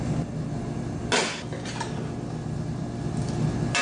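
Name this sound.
spoon on pot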